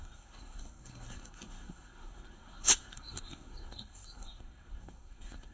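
Small birds chirping in short, high, repeated notes over soft footsteps on a grass path. About two and a half seconds in comes a single sharp click, much louder than anything else.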